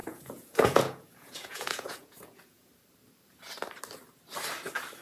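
Pages of a glossy cross-stitch pattern book being handled and turned: several short paper rustles, the loudest about half a second in.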